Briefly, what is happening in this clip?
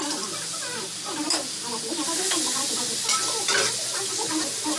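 Raw duck pieces sizzling in a hot stainless steel wok of sauce as they are stirred and turned with a spatula, with a steady frying hiss and occasional sharp clicks and scrapes of the spatula against the wok.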